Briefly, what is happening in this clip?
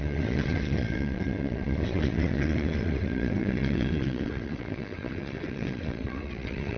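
Freight cars of a passing freight train, gondolas and covered hoppers, rolling by close at hand: a steady rumble of steel wheels on the rails.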